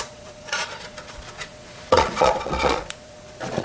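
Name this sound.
airbrush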